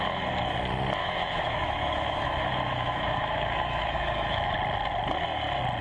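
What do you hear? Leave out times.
Dirt bike engine running under way on a muddy trail.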